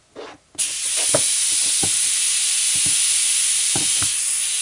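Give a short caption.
Handling clicks as an air hose is pushed into a push-to-connect fitting.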